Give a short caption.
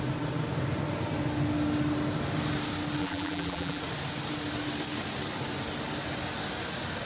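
Plastic washing line machinery running: steady machine noise with a strong hiss and a hum that fades in and out.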